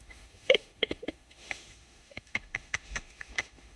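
A small animal giving a few short squeaks and chirps among scattered light clicks.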